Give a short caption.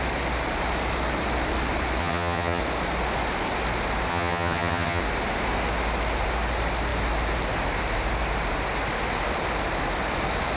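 Steady rush of wind and airflow on a camera mounted under the wing of a Maule M5-180C light plane, with heavy low buffeting, as the plane comes in low over a snow runway to touch down.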